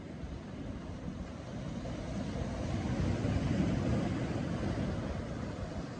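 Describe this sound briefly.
Sea surf breaking and washing over black basalt boulders in a rocky cove.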